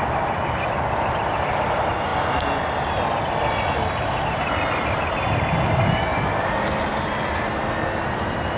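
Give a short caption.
Engine of a radio-controlled scale model Pitcairn PCA-2 autogyro running steadily as the model flies overhead.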